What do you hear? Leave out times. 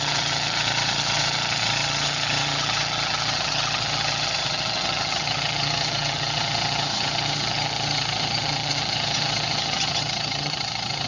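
Captain mini tractor's diesel engine running steadily.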